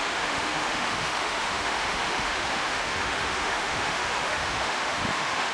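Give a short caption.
Steady rushing of wind and surf on an open beach, with low, uneven gusts of wind buffeting the microphone.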